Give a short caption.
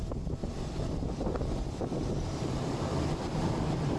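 Tokyu Setagaya Line 300 series light-rail car passing close by through a level crossing.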